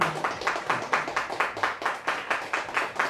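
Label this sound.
audience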